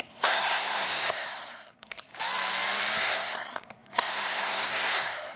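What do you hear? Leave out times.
Bosch cordless screwdriver backing screws out of a 3D-printed plastic rotor in four short runs. Each run's whine rises in pitch as the motor spins up and drops as it stops, with small clicks between runs.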